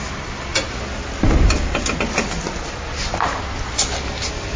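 Hand tool clicking and tapping on metal under the car, a few separate clicks. The loudest is a dull thump about one and a half seconds in, and a short metallic ping comes a little after three seconds.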